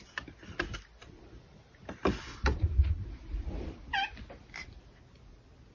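A few soft knocks and low thumps, then one short meow from a house cat about four seconds in.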